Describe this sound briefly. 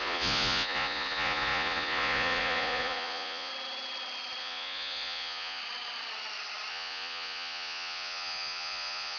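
Cordless DeWalt drill driving a 1½-inch hole saw into a wooden board. The motor whine builds and the saw cuts in loudly.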